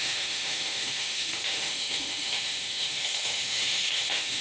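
Chopped onions frying in hot oil with mustard seeds in a kadai: a steady sizzling hiss with scattered crackles.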